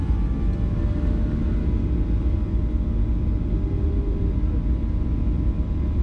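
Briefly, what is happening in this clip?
Cabin noise of a Boeing 737-800 on the runway: the steady rumble of its CFM56 engines.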